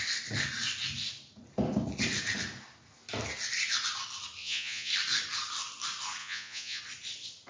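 Toothbrush scrubbing teeth with quick back-and-forth strokes, breaking off briefly twice, about one and a half and two and a half seconds in.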